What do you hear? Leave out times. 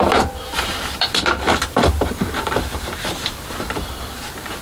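One-handed bar clamps being set and squeezed tight around a curved nosecone.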